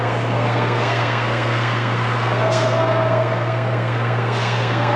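Ice hockey rink sound during play: a steady low hum under a wash of noise, with two brief scrapes of skate blades on the ice, about two and a half and four and a half seconds in.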